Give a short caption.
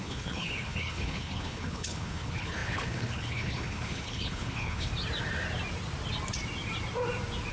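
Outdoor ambience: a steady low rumble with small birds chirping faintly and rapidly in the background, and a few light clicks.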